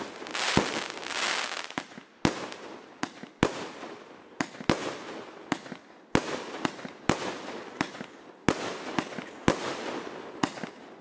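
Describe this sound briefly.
Klasek Signature Range C2003SIG 200-shot, 30 mm (1.2-inch) compound firework cake firing its final shots.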